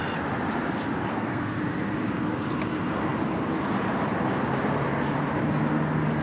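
Wind buffeting the microphone over open marsh water, with a few short high bird chirps and a low steady hum that comes in about halfway through.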